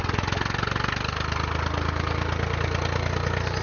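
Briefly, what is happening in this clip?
Tractor engine sound running steadily.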